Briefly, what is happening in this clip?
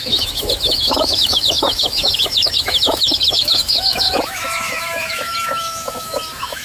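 Chickens clucking from woven bamboo coop baskets.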